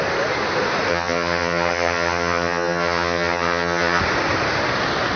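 Steady rushing roar of a waterfall some way off, even and unbroken, with a short tone at the very start.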